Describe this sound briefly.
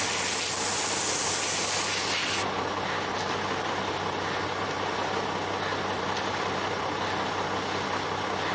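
A truck engine running steadily at idle.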